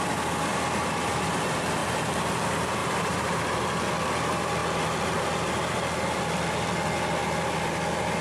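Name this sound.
tractor engine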